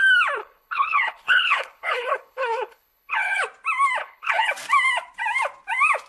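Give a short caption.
Animal calls with a dog-like, yapping character.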